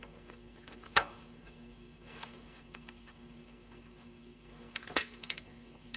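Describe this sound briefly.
Metal clicks and taps of connecting rod bolts being worked by hand through the rod and cap of a 1939 Farmall F-20 engine; the bolts fit tight.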